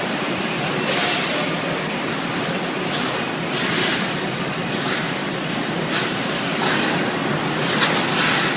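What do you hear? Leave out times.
Steady machinery noise from a car plant's sheet-metal production line, with short hisses and metallic clanks now and then.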